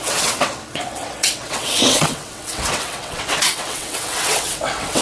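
Light switch clicked off in a small room, among scattered knocks and rustles of someone moving about. There are a couple of sharp clicks and a few brief hissing rustles.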